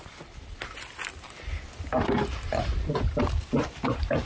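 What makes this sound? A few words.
pig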